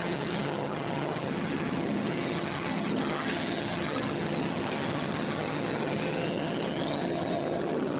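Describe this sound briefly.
Several sport motorcycles ride slowly past one after another, their engines running at low speed.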